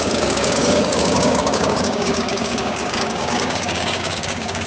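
Drag-racing car engine idling loud and steady, a rapid even run of firing pulses.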